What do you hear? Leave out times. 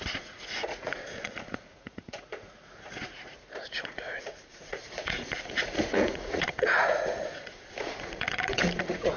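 Footsteps on a debris-strewn concrete floor: irregular crunches and knocks, with a man's voice speaking low at times.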